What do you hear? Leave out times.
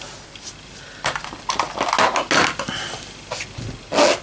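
Card stock being cut by hand: about a dozen short scraping cuts at an uneven pace, with pauses between them.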